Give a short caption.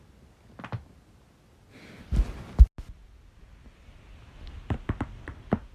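Human joints cracking. First a quick run of about six sharp pops as a neck is twisted by hand.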